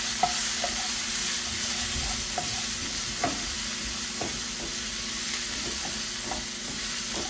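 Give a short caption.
Onion and garlic sofrito sizzling in oil in a frying pan, stirred with a wooden spoon that knocks against the pan now and then.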